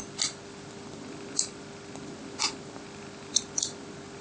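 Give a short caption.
Brass number wheels of a handmade stainless-steel combination lock clicking as a thumb turns them.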